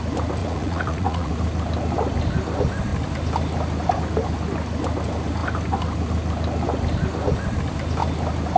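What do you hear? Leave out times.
Small boat's motor running with a steady low hum, while water splashes and laps against the hull in many small irregular slaps.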